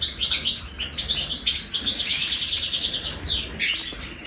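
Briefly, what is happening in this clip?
Several European goldfinches (Major) twittering and singing: rapid high chirps and liquid trills with buzzy stretches, almost unbroken apart from a couple of short lulls.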